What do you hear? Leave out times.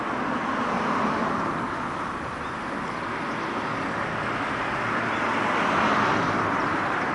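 Outdoor ambience of distant road traffic: a steady whoosh that slowly swells and fades as vehicles pass.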